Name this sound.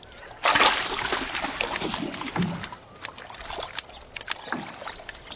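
water splash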